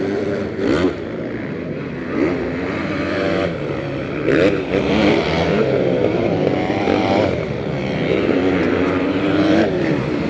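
Several motocross bikes' engines revving up and dropping back as they race around the dirt track, their pitches rising and falling over one another. The sound is loudest near the end as a bike passes close.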